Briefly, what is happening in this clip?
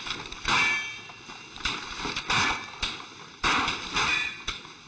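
Film fight soundtrack of sharp metallic clangs and strikes coming irregularly, several with a short high ring.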